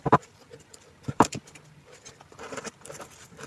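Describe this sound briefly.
Knife blade shaving wood off a pencil: faint, irregular light scraping and small clicks.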